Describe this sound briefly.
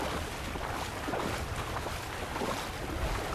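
Footsteps splashing and wading through shallow, fast-flowing floodwater, a repeated irregular slosh over the steady rush of the moving water. Wind buffets the microphone with a low rumble.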